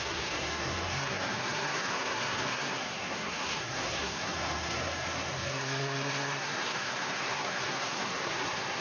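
Bus engine running under way with road noise, heard from inside the bus; the low engine hum shifts a little in pitch and strength as the bus drives.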